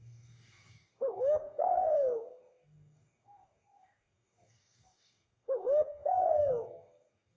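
Spotted dove cooing: two call phrases about four and a half seconds apart, each a short note followed by a longer coo that rises and then falls in pitch.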